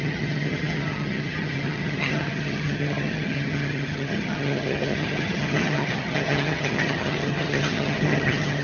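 Electric commuter train running at speed, heard from inside the carriage: a steady low rumble of wheels on rails with a few faint clicks.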